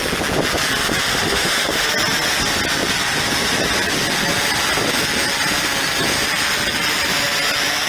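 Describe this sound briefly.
Cuta-Copter fishing drone's propellers buzzing as it descends and lands. The motor pitch wavers and shifts as the drone holds steady against gusty wind.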